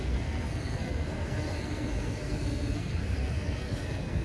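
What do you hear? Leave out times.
CN freight train's double-stack container cars and covered hopper cars rolling past: a steady, loud rumble of steel wheels on rail. A faint high wheel squeal comes and goes.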